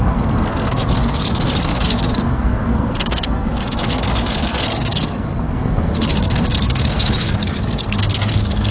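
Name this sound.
pen on paper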